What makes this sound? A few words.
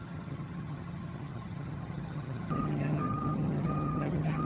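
construction machinery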